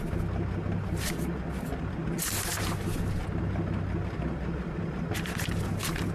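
A few short rustles of paper being handled and unfolded, over a low steady background hum.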